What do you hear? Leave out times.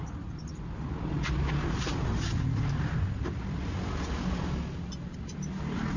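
Road traffic rumbling steadily, with slow swells as vehicles pass. A few sharp metallic clicks of a wrench on a Kawasaki two-stroke engine's cylinder studs and casing come through it.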